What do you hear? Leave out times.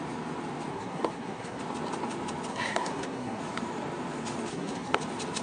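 Salt poured from canisters onto a cat's body in a plastic tub: a soft patter of falling grains with scattered light ticks and clicks.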